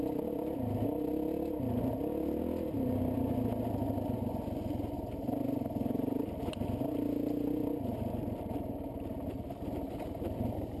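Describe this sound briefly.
Dirt bike engine revving up and down as it is ridden along a trail.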